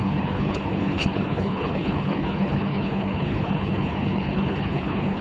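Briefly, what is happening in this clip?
Steady machinery hum: a low drone under an even rushing, fan-like noise, with a few faint clicks now and then.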